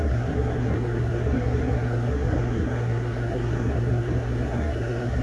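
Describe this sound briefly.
Steady cabin noise of an airliner in flight above the clouds: a loud, deep engine and airflow drone with an even hiss above it, heard from inside the cabin.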